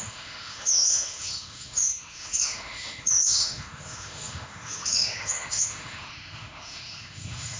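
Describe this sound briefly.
Birds chirping in many short, high calls scattered throughout, the sharpest peaks being the loudest moments.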